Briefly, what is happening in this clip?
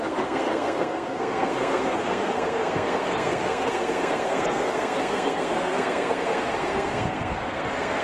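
New York City subway train approaching round a curve and running past the station platform: a steady rumble and rattle of wheels on rail, with a thin steady squeal over it.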